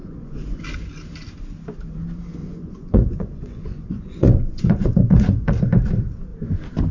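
A fishing rod being set back into its rod holder on a kayak: handling rustle, then knocks and light rattles, the sharpest about four seconds in.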